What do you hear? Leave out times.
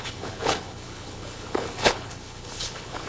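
Bare feet stepping and sliding on a stage floor and a karate gi's cloth snapping with each technique of a Kyokushin kata.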